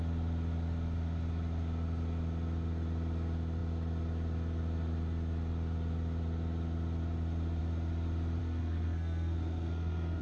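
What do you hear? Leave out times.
Cessna 172's piston engine and propeller, heard inside the cabin in flight, giving a steady low drone that holds the same pitch throughout.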